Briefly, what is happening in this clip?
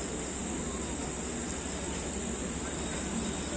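Steady low rumble and drone of a passenger train rolling slowly past the platform, with a constant high chirring of insects over it.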